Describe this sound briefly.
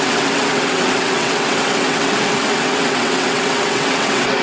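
Circular knitting machines running.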